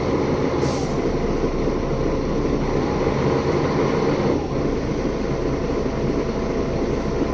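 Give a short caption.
Steady engine and road rumble inside the passenger cabin of a Mercedes-Benz O530G Citaro G articulated city bus under way.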